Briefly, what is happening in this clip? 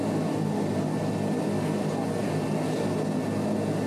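Steady drone of a Bombardier Dash 8-100's turboprop engine and propeller running on the ground, heard from inside the cabin beside the wing.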